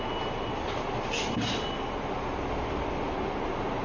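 Steady background rushing noise, with a short rustle and then a single sharp knock about one and a half seconds in.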